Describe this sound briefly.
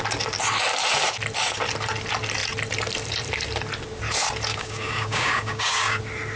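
Close-miked eating: chewing, slurping and wet mouth sounds, with scattered clicks and scrapes of chopsticks and a spoon against the dishes. A steady low electrical hum runs underneath.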